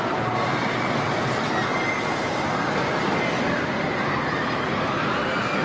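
Steady rushing noise of a spinning chair swing ride, heard from one of its seats: air rushing past the microphone over the constant din of a busy amusement hall, with faint voices in it.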